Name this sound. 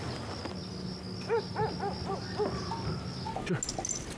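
horse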